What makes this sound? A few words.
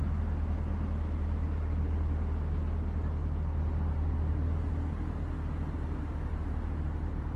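vehicle engine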